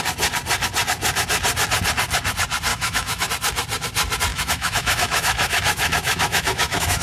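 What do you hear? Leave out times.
Bristle brush scrubbing a foam-lathered canvas sneaker in fast back-and-forth strokes.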